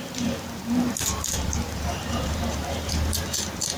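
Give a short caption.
Domestic rabbit biting and chewing a celery stalk.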